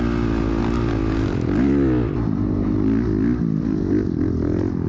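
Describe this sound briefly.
Honda CRF450R dirt bike's single-cylinder four-stroke engine running and revving up and down while riding in sand.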